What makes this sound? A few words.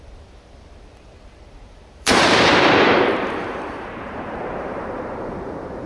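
rifle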